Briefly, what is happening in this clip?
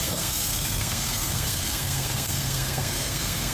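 Chili flakes and chili paste sizzling steadily in hot oil in a wok.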